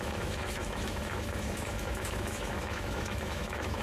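Penne in a soy milk and cream sauce simmering in a frying pan over medium heat: steady soft bubbling with many small pops.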